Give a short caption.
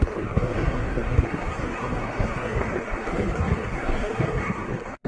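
Ride noise from an electric mountain bike on a dirt track: wind buffeting the action camera's microphone over the rumble of knobbly tyres rolling on dirt and gravel.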